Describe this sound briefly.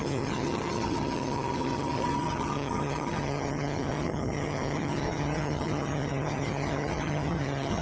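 Diesel bus engine running at speed under a steady rush of road and wind noise, heard from on board a moving bus; a faint whine drifts slowly up and down in pitch.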